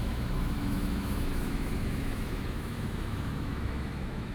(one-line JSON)
{"title": "Tamsui Line, Taipei - Walk along the track", "date": "2017-04-10 19:38:00", "description": "Walk along the track, To the direction of the MRT station", "latitude": "25.07", "longitude": "121.52", "timezone": "Asia/Taipei"}